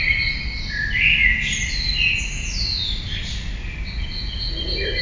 Berlin Bürknerstr., backyard window - early birds
(Sony PCM D50, Primo EM172)